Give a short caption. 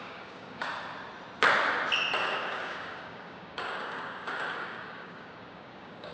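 Table tennis ball being hit back and forth in several short rallies.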